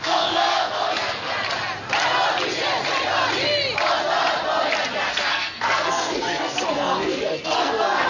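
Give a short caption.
A large crowd of protesters shouting slogans together in repeated phrases.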